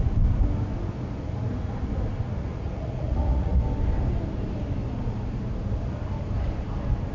"Sunday afternoon with banjo, lol, bird and dog in the time of COVID19" Soundscape
Chapter LXIX of Ascolto il tuo cuore, città. I listen to your heart, city
Sunday May 17th, 2020. Fixed position on an internal terrace at San Salvario district Turin, sixty-eight days after (but day fourteen of phase II) emergency disposition due to the epidemic of COVID19.
Start at 3:29 p.m. end at 4:15 p.m. duration of recording 45’47”